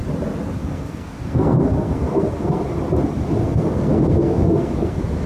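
Thunder: a low rolling rumble with irregular cracks, swelling loud about one and a half seconds in and rolling on.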